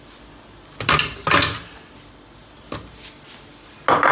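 Frozen banana chunks tipped from a small ceramic bowl, clunking into a stainless steel food-processor bowl in two drops about half a second apart. Just after four seconds in, the empty ceramic bowl is set down on the worktop with a sharp knock.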